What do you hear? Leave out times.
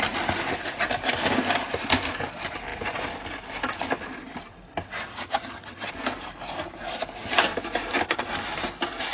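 Thin card rustling, rubbing and scraping as a box and its card lining are folded, creased and pressed into shape by hand.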